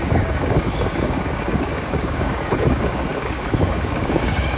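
Wind buffeting the microphone over steady traffic and road rumble, recorded from a vehicle moving along a street.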